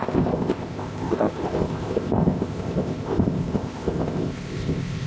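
Storm noise of heavy rain and rushing floodwater, with irregular crackling from wind and rain hitting the phone's microphone. Near the end a steady low engine hum comes in.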